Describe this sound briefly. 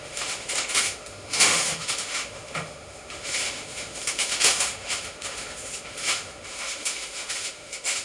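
A cat's claws and paws scratching and scuffing on cardboard as it rolls and plays, irregular scratchy rustles and clicks, a few of them sharper.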